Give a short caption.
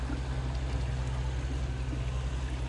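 Lawn mower engine running steadily with a low drone.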